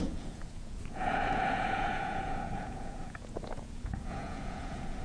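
A long, steady breath out through the nose, starting about a second in and lasting nearly three seconds, with a few faint clicks near its end.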